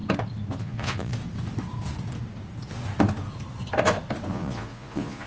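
Scattered light knocks and clicks from things being handled, over a faint low steady hum.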